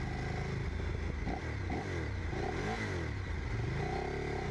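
Ducati Streetfighter 848's L-twin engine running while riding, its revs dipping and climbing several times through the middle, over steady wind and road rush.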